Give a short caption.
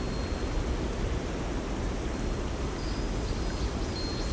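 Ambient nature soundscape.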